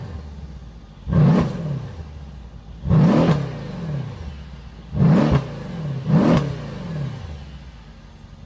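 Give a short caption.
Mercedes-Benz E63 AMG S's 5.5-litre biturbo V8 revved at a standstill and heard from behind its quad exhaust tips.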